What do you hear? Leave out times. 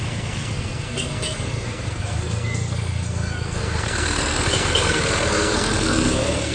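Motor scooter engines running in close street traffic, a steady low drone.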